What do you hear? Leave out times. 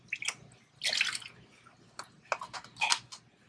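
Water dripping and splashing from small plastic coral cups into a plastic tub: a string of short sharp drips and splashes.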